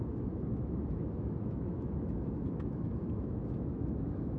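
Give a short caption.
Steady low rumble of an airliner cabin in flight, the drone of jet engines and rushing air, with a few faint ticks over it.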